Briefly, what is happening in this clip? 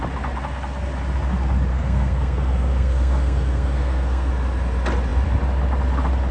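Hitachi Zaxis 130 tracked excavator's diesel engine running with a steady low rumble as the machine tracks up a soil heap, with occasional sharp clanks from its steel tracks.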